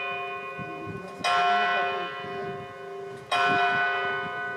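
Cathedral clock-tower bell struck by its jacquemart automaton, tolling the hours at noon. Two strokes fall about two seconds apart, each ringing out and slowly fading over a steady hum from the stroke before.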